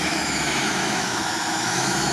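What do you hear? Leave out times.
A UAZ off-roader's engine revving up and down under heavy load as it works to drive out of a deep muddy rut, with a high whine that rises and falls along with the revs.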